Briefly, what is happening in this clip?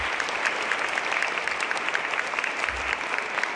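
Audience applauding.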